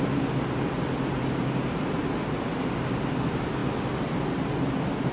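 Steady hum and rush of a metro train standing at an underground platform, its air conditioning and onboard equipment running with a low steady drone.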